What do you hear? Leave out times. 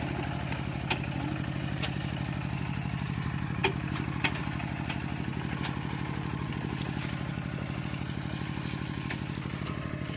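Kubota single-cylinder diesel engine of a two-wheel walking tractor running steadily under load as it pulls cage wheels and a harrow through paddy mud, with sharp metallic clanks now and then.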